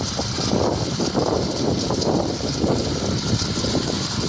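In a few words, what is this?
tiller engine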